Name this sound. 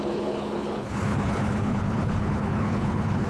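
vehicle engine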